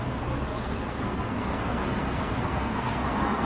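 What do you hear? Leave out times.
Steady street traffic.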